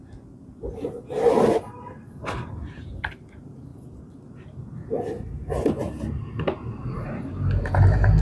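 Hands scooping and pressing loose potting soil into a hard plastic pot around a young plant's stem: a run of rustling, scraping strokes, the loudest about a second in, with a low rumble near the end.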